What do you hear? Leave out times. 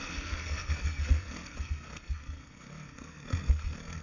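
Motocross bike engine revving hard and easing off again and again as it is ridden, heard from a helmet-mounted camera with wind buffeting the microphone.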